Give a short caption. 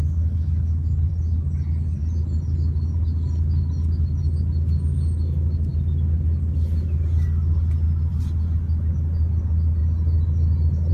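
Steady low rumble, like distant road traffic, with a small bird chirping repeatedly in short high notes over it.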